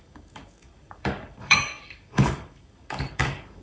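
Table knife clinking against a glass dish while cutting a block of butter into pieces: about five sharp clinks over two seconds, one ringing briefly.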